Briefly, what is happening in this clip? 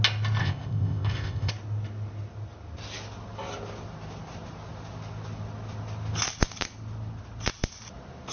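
MIG welding.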